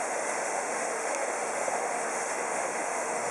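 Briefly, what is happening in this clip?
Water running under the ice of a frozen waterfall and spilling into an open pool: a steady rushing.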